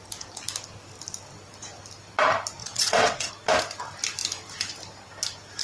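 Scattered light clicks and knocks, the three loudest about two and a half, three and three and a half seconds in.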